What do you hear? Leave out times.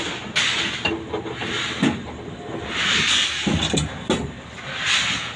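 Rebar bending machine working steel bars into stirrups.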